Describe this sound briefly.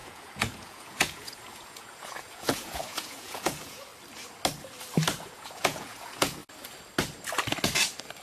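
Machete chopping into a tree trunk.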